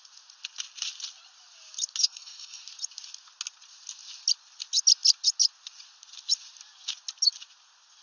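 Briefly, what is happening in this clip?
Great tits pecking at a mesh-bag seed ball and tapping food on a metal perch: irregular sharp taps and clicks, some coming in quick runs of several strokes.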